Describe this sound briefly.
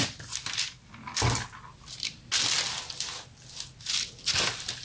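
Paper napkins and fast-food packaging rustling and crinkling in irregular bursts as they are handled.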